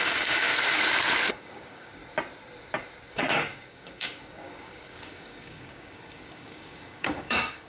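Chopped vegetables sizzling in hot oil in a frying pan, a steady hiss that cuts off suddenly after about a second and a half. Then a few scattered knocks and scrapes of a wooden spatula against the pan as the vegetables are stirred.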